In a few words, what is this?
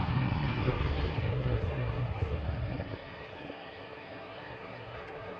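jet engine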